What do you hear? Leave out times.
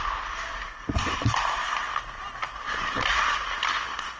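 Ice hockey skate blades scraping and carving across the ice in repeated strides.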